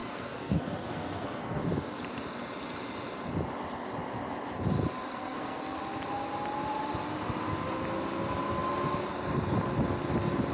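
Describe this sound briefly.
Electric dirt bike riding on rain-soaked pavement: a steady hiss of tyres on the wet road.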